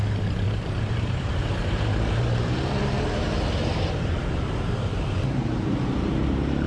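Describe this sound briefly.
Road traffic: motor vehicle engines running close by, with one engine speeding up.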